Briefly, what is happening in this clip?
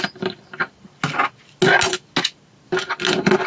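Plastic LEGO bricks being handled and pressed together by hand, making irregular sharp clicks and short bursts of clatter with brief pauses between.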